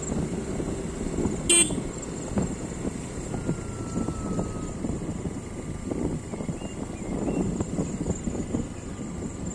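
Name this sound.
vehicle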